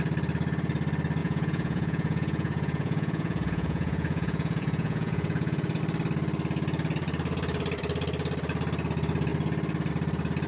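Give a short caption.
Small engine of a motorized outrigger boat (bangka) running steadily under way.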